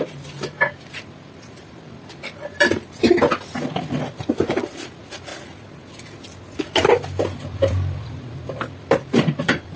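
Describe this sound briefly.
Scattered clinks and knocks of steel bowls and spoons being handled, with dough being worked on a wooden board.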